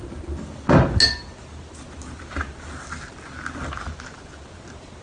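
A spoon knocked twice in quick succession against the rim of a ceramic bowl about a second in, the second knock ringing briefly, shaking off squash seeds. Then quiet scraping of the spoon inside a halved winter squash, scooping out seeds and pulp.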